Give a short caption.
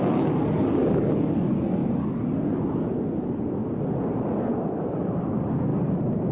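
Twin-engine jet fighter flying a display pass with both afterburners lit: a loud, steady jet-engine roar.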